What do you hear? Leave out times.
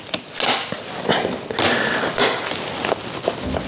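Hands working a vinyl graphic and its paper backing onto a dirt bike's plastic shroud.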